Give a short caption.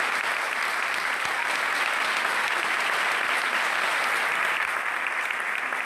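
An auditorium audience applauding steadily.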